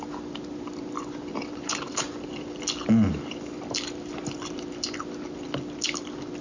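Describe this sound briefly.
A person chewing a mouthful of instant ramen noodles close to the microphone.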